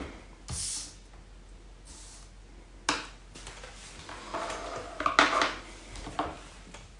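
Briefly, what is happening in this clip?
Handling noise close to the microphone.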